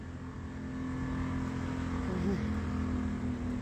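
A motor vehicle's engine running close by, a steady hum that builds over the first second and holds, easing slightly near the end, as traffic passes on the street.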